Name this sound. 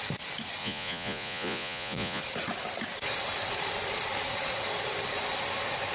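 hammer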